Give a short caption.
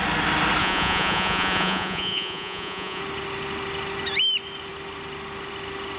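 Diesel engine of a Volvo fire engine running as the truck drives off, with voices in the background.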